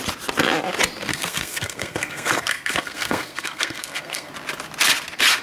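A cardboard product box being opened by hand and a plastic tray slid out of it: rustling, scraping and clicking of the paper and plastic packaging, busiest near the end.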